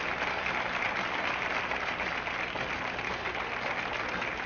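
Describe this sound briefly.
A large crowd applauding steadily, a dense, even clapping.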